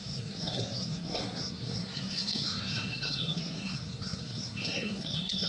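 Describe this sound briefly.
Crickets chirping in a steady, evenly pulsing high trill.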